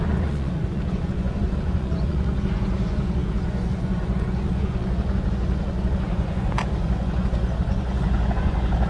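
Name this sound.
car engine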